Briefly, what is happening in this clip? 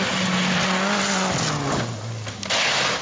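Rally car engine held at high revs while the tyres skid across the tarmac.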